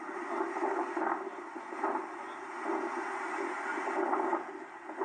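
Steady boat-ride noise of engine and water, played back through a BenQ GW2480 monitor's built-in speakers, sounding thin, with little deep bass or treble.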